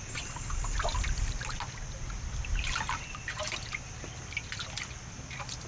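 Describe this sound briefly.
River water trickling and dripping with small splashes and ticks as a wooden paddle and the fisherman's feet move in the water beside the boat.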